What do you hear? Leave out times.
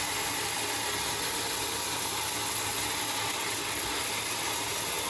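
Homemade band sawmill running with a steady mechanical noise.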